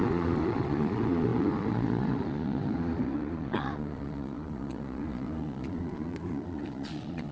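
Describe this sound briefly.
Garbage truck's diesel engine running as the truck moves off down the street.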